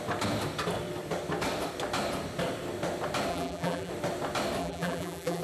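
Meat-processing machinery running with repeated knocks and clanks, a few a second, over a steady machine drone.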